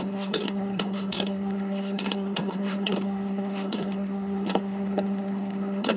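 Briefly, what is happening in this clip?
Metal spoon clinking and scraping against a glass bowl as a chopped salad is stirred, in many irregular sharp clicks, over a steady low hum.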